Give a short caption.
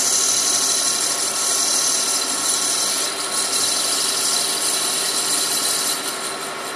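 Metal lathe running with a steady whine while a parting tool cuts into a spinning aluminium tube.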